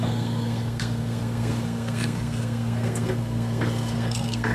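A steady low hum that starts abruptly and holds an even pitch, with scattered light clicks and taps over it.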